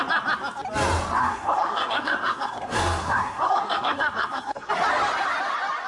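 Laughter repeating in a loop, the same burst starting over about every two seconds, then a different stretch of laughter from about four and a half seconds in.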